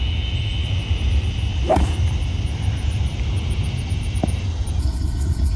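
A golf club swinging and striking the ball off the fairway turf about two seconds in: a brief swish into one sharp crack. Insects buzz steadily high in the background.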